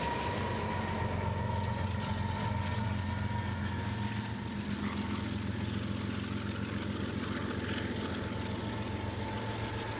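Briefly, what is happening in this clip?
BNSF freight train's rear diesel locomotives rumbling as they pull away on the tail of a train of steel coil cars, with wheel and rail noise and a steady high-pitched whine.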